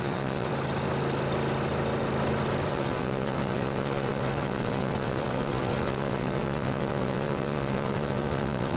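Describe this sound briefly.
Boat engine running steadily under way.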